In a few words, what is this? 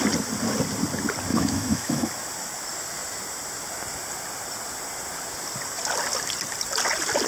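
wading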